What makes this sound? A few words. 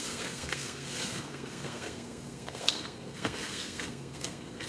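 paper bag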